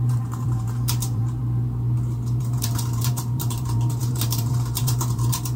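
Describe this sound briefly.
Fast typing on a computer keyboard, keys clicking in quick runs broken by short pauses, over a steady low hum.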